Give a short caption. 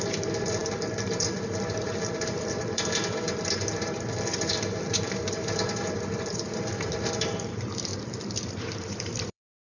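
Tap water running steadily into a stainless steel sink while hands are soaped and rubbed under the stream, over a steady hum.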